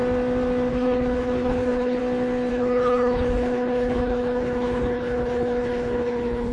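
Kawasaki Ninja sport bike engine running at steady cruising revs under the rider, a smooth even hum with rushing wind and road noise, the pitch easing slightly near the end.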